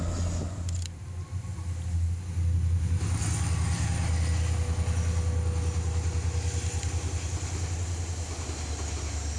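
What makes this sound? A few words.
train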